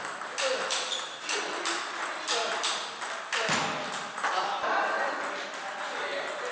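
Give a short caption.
Table tennis balls clicking off rackets and table tops: many sharp, irregular strikes, with indistinct voices in the background.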